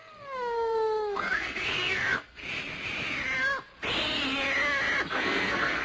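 A small cat yowling as it attacks: one long call falling in pitch, then a run of harsh, rasping yowls broken by short gaps.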